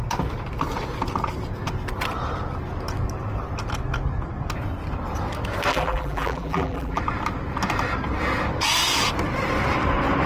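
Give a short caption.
Hand tool work in the electrical terminal panel of a Daikin outdoor air-conditioning unit: scattered clicks and taps of a screwdriver on the terminal screws and panel. Later come two short rasping bursts.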